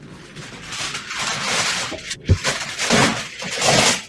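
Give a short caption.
Kitchen clatter of pans, dishes and utensils being handled.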